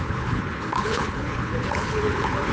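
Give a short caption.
A rubber handball being slapped by hands and rebounding off a concrete wall and court in a one-wall handball rally: about half a dozen sharp smacks at uneven intervals, over a low steady hum.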